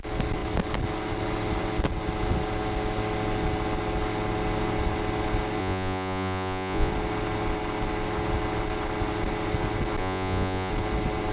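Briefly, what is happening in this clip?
Weight-shift microlight trike's pusher engine and propeller running steadily in cruising flight, with constant wind noise rushing past.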